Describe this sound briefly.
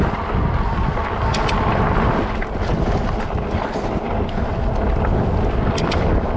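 Wind buffeting the microphone and tyre rumble from a fat-tire electric bike riding over a dirt and gravel trail, with the 750 W rear hub motor's thin whine rising and falling under power and a few sharp ticks from stones or bumps.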